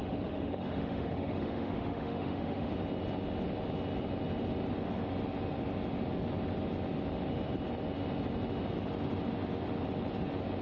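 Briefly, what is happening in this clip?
Nano trike's JPX 320 engine and pusher propeller running at steady cruising power in flight, with a constant drone and no change in revs, mixed with rushing air.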